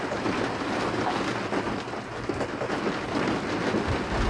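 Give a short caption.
Rain pattering steadily close to the microphone, a dense crackle of small drops.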